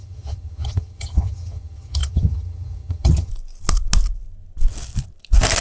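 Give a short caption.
Kitchen food-preparation handling sounds.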